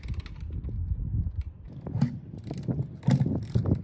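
Honda CRF250X dirt bike being turned over to start but not firing: irregular mechanical clanks and knocks from the starting mechanism, with no engine running, the loudest a little over three seconds in.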